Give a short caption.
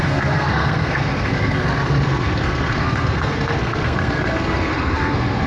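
Pickup truck engine running at a slow crawl as it tows a loaded flatbed trailer past, a steady low hum under the chatter of people nearby.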